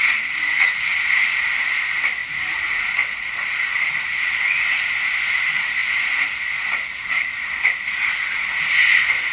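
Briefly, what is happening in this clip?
Passenger train rolling past on a sea bridge: a steady wash of wheel and water noise with scattered faint clicks. The sound is thin and tinny, with almost no bass.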